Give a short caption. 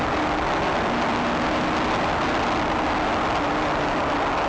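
A car's exhaust and engine heard from inside the cabin while cruising through a road tunnel: a loud, steady drone with a low hum that wavers slightly in pitch.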